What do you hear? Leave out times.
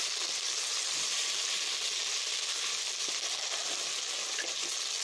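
Raw crab pieces sizzling as they go into hot oil and masala in a metal wok on a low flame: a steady frying hiss.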